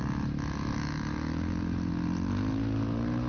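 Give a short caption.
Quad (ATV) engine running under way, revving up and easing off several times as the rider works the throttle.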